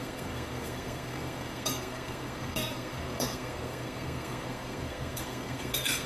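Metal eating utensil clinking against a bowl and plates as food is stirred and scooped: a few separate clinks in the middle, then a quick run of them near the end. A steady low hum runs underneath.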